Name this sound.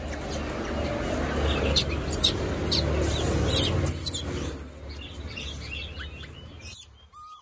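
bird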